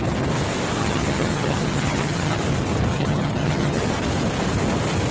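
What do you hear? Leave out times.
Steady wind rushing over the microphone of an open-bodied 1911 Sunbeam 16/20 driving along, with the car's engine running underneath.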